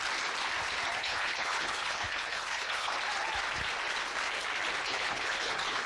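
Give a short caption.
Audience applauding: a roomful of people clapping steadily.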